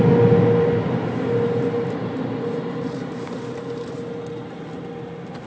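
Steady rushing noise with a constant hum, heard from inside a car as it drives off, fading steadily away.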